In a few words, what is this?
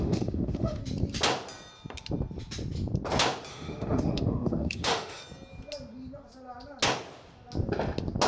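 pistol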